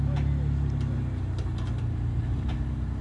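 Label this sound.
jeep engine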